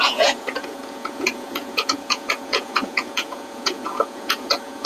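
Light, regular clicking, about four clicks a second, as a hand tool turns a stock screw into an HW95 air rifle's action. A faint steady hum runs beneath.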